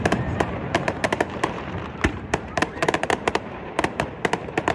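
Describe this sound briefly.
Fireworks display: a dense run of sharp crackling pops and bangs.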